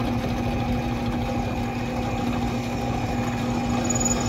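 Drill press running steadily with a constant motor hum as its bit bores through a metal plate.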